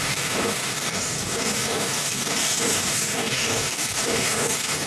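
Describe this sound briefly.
CNC laser tube-cutting machine cutting steel tube: a steady hiss with a faint crackle.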